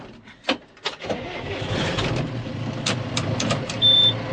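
John Deere tractor's diesel engine starting about a second in and settling into a steady idle, heard from inside the cab. A few sharp clicks of cab controls and a short high beep come near the end.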